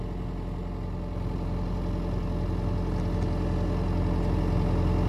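Hitachi excavator's diesel engine running steadily, its low note gradually getting louder as the hydraulics work the arm and open the bucket.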